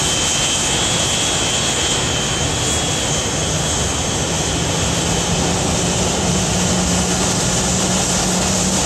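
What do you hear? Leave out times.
Boeing 757-200's twin turbofan engines at taxi power as the jet rolls past close by: a steady whine and rush.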